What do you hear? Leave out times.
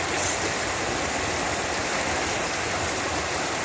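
Steady rushing of a shallow river flowing over rapids.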